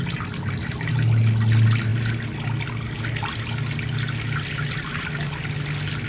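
White vinegar poured in a steady stream from a plastic gallon jug into a plastic tub of flat steel parts, trickling and splashing on the metal.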